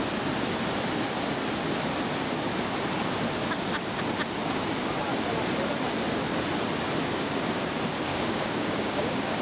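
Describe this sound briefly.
Small rocky waterfall pouring steadily into a stream, a continuous loud rush of falling water.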